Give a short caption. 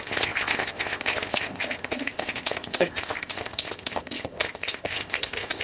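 A small audience applauding.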